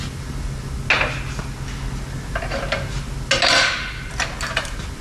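Metal hand tools clinking and clanking as a wrench and fitting are handled on a steel bench: a single knock about half a second in, the loudest cluster of clanks a little past halfway, and another sharp clink near the end.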